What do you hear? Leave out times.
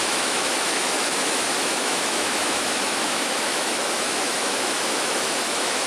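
A steady, even rushing noise with no calls, clicks or knocks in it.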